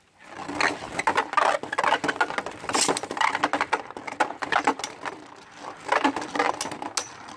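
A Beyblade launcher ripcord is pulled sharply at the start. After a brief lull, two Beyblade Burst Rise spinning tops clatter and scrape against each other and the plastic stadium, a busy, uneven run of clicks and knocks.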